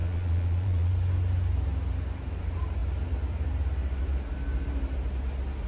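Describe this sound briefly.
Cabin noise inside a moving battery-electric articulated city bus: a steady low rumble of the running gear and road, with a faint whine now and then.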